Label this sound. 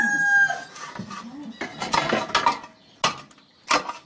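rooster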